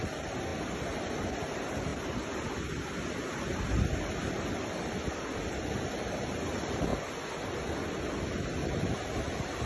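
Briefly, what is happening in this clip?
Rushing flash-flood water with wind buffeting the microphone, a steady rushing noise.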